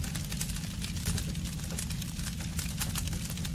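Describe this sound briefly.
Experimental noise track: a steady low rumble under a dense layer of hiss and fine crackling.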